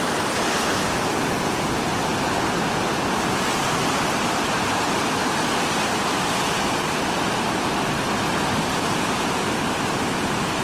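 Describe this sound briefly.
Ocean surf breaking and washing up the beach, a steady wash of wave noise.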